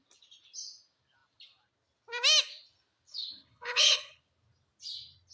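Indian ringneck parrot calling: two loud, rising-and-falling calls about a second and a half apart, with softer chirps in between.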